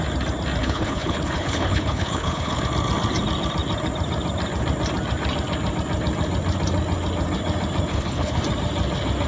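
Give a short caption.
Engine running steadily with a low rumble.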